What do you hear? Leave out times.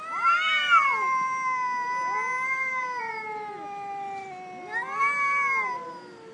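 Domestic cats caterwauling at each other in a face-off: a string of long, drawn-out yowls that waver up and down in pitch, sometimes two voices at once, with brief pauses between them. These are the warning yowls of two cats squaring up to fight.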